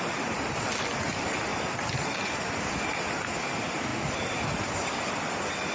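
River water rushing steadily, a continuous even noise.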